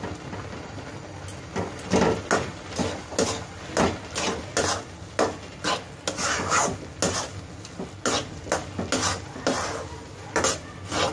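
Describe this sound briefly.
Metal spatula stirring semolina into hot milk in a karahi.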